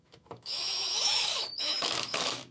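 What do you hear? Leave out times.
A Makita cordless impact driver driving a screw into a metal trimmer guard bracket, in three bursts.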